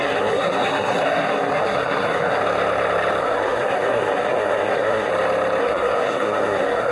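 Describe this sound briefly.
2012 Caterpillar 246C skid steer loader's diesel engine running steadily while the loader arms are raised and lowered.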